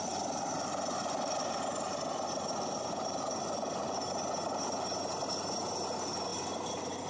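Truck-mounted borewell drilling rig and its air compressor running at work: a loud, steady engine noise with a rush of air over it.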